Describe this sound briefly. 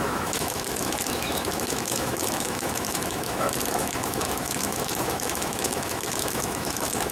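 Footsteps crunching and rustling through dry leaves and twigs.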